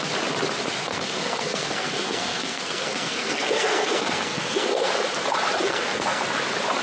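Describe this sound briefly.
Steady rain falling, with scattered drops pattering on a nearby surface.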